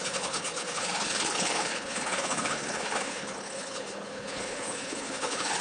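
Table-mounted jigsaw running, its blade stroking rapidly up and down as it cuts through a wood panel fed by hand. The buzzing rattle swells and dips with the feed and is loudest near the end.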